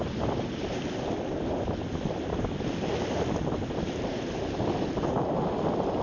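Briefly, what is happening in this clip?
Steady wind noise buffeting the microphone on a sailing dinghy, with waves washing around the boat.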